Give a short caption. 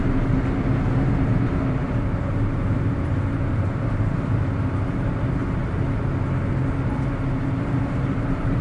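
Ferry boat's engines and machinery running, a steady drone with a constant hum over a rushing noise, unchanging throughout.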